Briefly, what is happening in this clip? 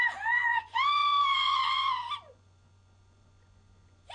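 A person shrieking in a very high, squawky voice, in four spells of drawn-out, arching cries with short pauses between them. A faint steady hum runs underneath.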